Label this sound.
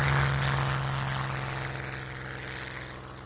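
aircraft engine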